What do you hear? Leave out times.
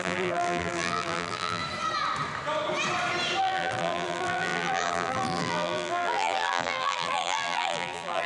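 A basketball being dribbled on a hardwood gym floor during a youth game, under a steady mix of players' and spectators' voices echoing in the gym.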